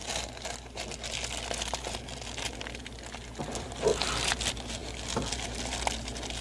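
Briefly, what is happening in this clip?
Thin plastic parts bag crinkling and rustling as gloved hands open it and take out a new switch, with many small crackles that keep going.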